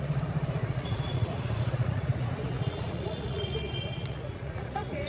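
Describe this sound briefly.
Busy street traffic, with a vehicle engine running close by as a steady low rumble and a few faint high tones over it.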